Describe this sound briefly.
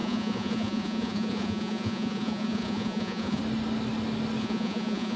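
Steady electrical hum of reef aquarium equipment such as pumps, with a low drone and a few faint ticks.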